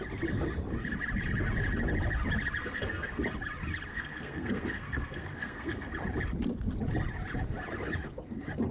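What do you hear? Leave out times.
Wind buffeting the microphone over water slapping against a small fishing boat's hull.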